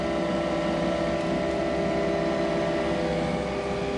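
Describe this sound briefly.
Excavator engine and hydraulics running steadily, heard from inside the cab while the boom and bucket work the trench.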